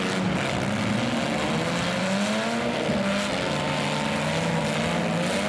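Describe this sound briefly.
Engines of several demolition-derby minivans revving up and falling back over and over, overlapping one another, as the vans drive and ram each other in the dirt arena.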